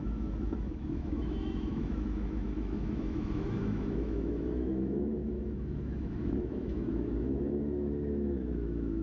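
Kawasaki Z900's inline-four engine with an aftermarket full-system exhaust, running at low speed. A low rumble whose pitch rises and falls with the throttle about four and again about seven seconds in.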